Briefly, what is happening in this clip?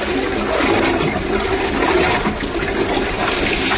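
Tap water pouring into a plastic tub and splashing as a wet shirt is rinsed by hand under it.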